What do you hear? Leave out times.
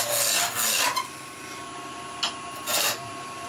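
Roughing gouge cutting a spinning wooden blank on a woodturning lathe running at about 1800–2000 rpm: loud rasping cuts in three long stretches. In the gaps between cuts the lathe runs on with a steady whine.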